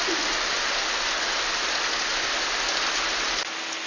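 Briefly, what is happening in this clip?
Steady rain falling, an even hiss.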